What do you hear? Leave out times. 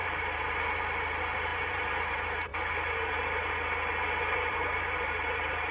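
CB transceiver receiving on upper sideband in the 27 MHz band: steady hiss of band static while the set is tuned between channels.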